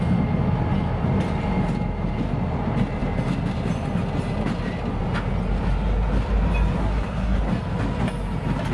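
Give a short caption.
EMD SD50-2 diesel-electric locomotives, each with a 16-cylinder 645 engine, running as the pair rolls past, wheels clicking over the rail joints.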